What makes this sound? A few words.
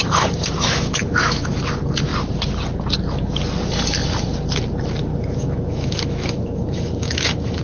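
chewing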